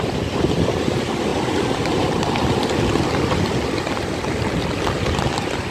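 Steady rush of rain and small breaking surf waves on a beach, with scattered sharp raindrop ticks through the second half.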